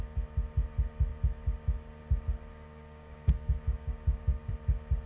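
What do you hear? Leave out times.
Computer mouse scroll wheel being turned.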